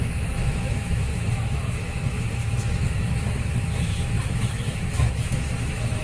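Passenger train running steadily, a continuous low rumble of wheels and carriage heard from inside the coach by an open window, with one louder knock near the end.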